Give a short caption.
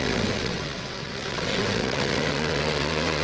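TYM compact tractor's diesel engine running steadily while pulling a land plane across gravel.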